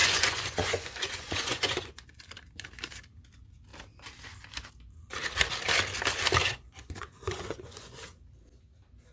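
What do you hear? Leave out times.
Cardboard box being opened and its brown kraft-paper packing handled: paper rustling, crinkling and tearing in irregular bursts.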